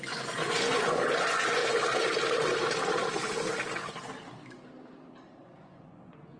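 Kohler urinal flushing: a rush of water that builds within the first second, runs strongly for about three seconds, then dies away by about five seconds in, leaving a faint hiss.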